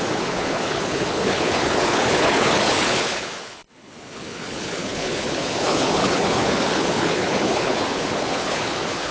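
Steady rushing noise, like surf or hiss. It swells, drops away to silence about four seconds in, then fades back up.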